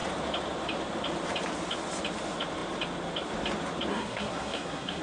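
Turn-signal indicator in a truck cab ticking steadily, a little under three clicks a second, over the low hum of the engine and road noise.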